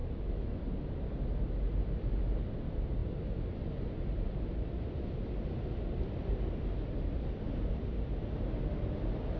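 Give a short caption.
Steady rumble of motor traffic on the Queensboro Bridge's roadways, mixed with the noise of riding along the bridge's bike path.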